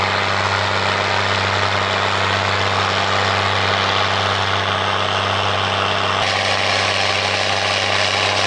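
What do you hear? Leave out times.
New Holland G210 tractor's diesel engine running steadily under load while driving a 6 m Maschio Gaspardo rotary power harrow.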